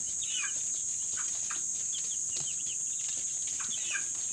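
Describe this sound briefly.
A pen of young broiler chicks peeping: many short, high chirps overlapping without a break, over a steady high-pitched hiss.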